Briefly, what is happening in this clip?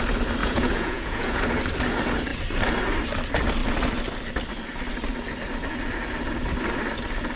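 Mountain bike riding down a dirt singletrack trail: wind buffeting the camera microphone.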